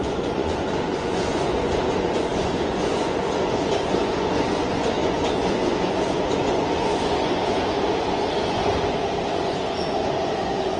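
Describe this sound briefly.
R179 subway train pulling out of a station.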